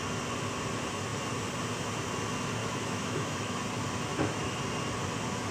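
KitchenAid bowl-lift stand mixer running steadily, its whisk beating egg whites with hot sugar syrup into an Italian meringue for macarons. A light click about four and a half seconds in.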